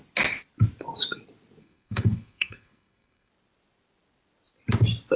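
A quick run of sharp clicks and knocks, then a gap of dead silence, then another short cluster of clicks about four and a half seconds in. They come through a video-call microphone that cuts out completely between them.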